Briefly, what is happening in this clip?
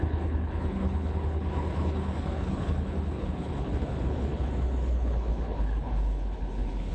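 Two QUBE G-class diesel-electric locomotives approach hauling a container freight train.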